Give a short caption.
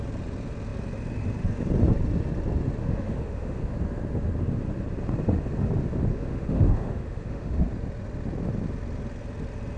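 Motorcycle riding at road speed: the engine runs under a steady rush of wind on the microphone.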